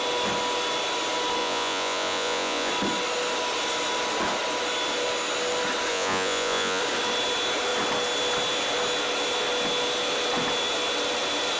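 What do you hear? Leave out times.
Canister vacuum cleaner running steadily with a high motor whine as its floor head is pushed over carpet tiles.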